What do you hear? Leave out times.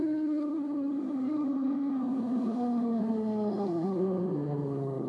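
Thunderbolt 1003A three-phase rotating tornado siren sounding a steady alert tone, growing louder and softer as the horn turns.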